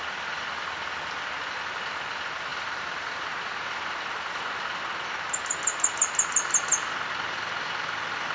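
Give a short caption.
Orange-bellied flowerpecker calling.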